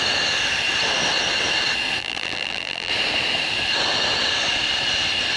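F-16 cockpit noise in flight: a loud, steady rush of air and jet engine with a high, steady whine through it, swelling briefly about five seconds in.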